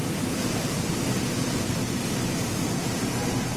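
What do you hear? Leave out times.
KONE inclined elevator cab travelling down its inclined track, a steady low rumble of the car in motion heard from inside the cab.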